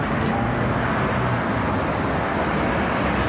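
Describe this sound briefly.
Double-decker bus diesel engines running and pulling past amid street traffic, picked up by a camcorder's built-in microphone.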